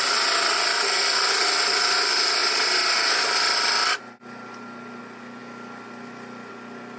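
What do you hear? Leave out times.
Wood lathe running with a steady motor hum while a turning tool cuts into the spinning maple pepper-mill blank.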